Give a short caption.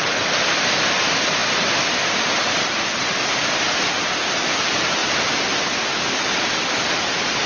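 Waterfall pouring down over rock slabs: a loud, steady rush of falling water.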